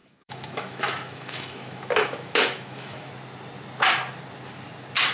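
A series of sharp clicks and knocks, some with a short scraping tail, over a steady low hum. It starts abruptly about half a second in.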